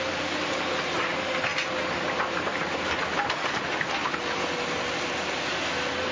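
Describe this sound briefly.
JCB tracked excavator's diesel engine running steadily under load with a wavering whine, while its bucket digs into the rocky slope and loose stones clatter and knock as they tumble.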